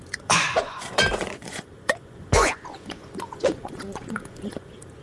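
Repeated coughing and spluttering in several short, loud bursts.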